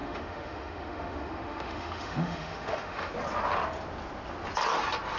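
Steady hiss of rain falling on the water. Near the end comes a single sharp clatter as a bungee mooring rope is worked against the dock's metal rail.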